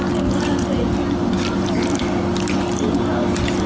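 A silicone spatula tossing oiled, seasoned potato chunks in a ceramic baking dish: soft wet squishes and light clicks of the spatula against the dish, over a steady low hum.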